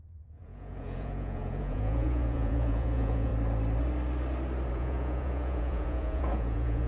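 Bobcat S185 Turbo skid-steer loader's diesel engine running, rising in level over about a second and a half soon after the start, then holding loud and steady.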